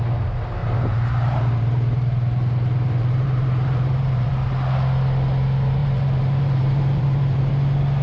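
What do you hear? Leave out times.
Semi truck's diesel engine droning steadily, heard inside the cab while driving.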